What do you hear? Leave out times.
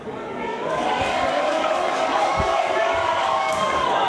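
Wrestling crowd shouting in an arena, many voices at once.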